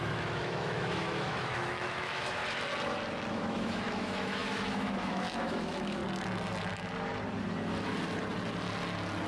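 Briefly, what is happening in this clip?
Race pickup trucks' engines running loud and steady on the oval track. Several engines overlap, their pitch rising and falling as the trucks lift and accelerate through the corners.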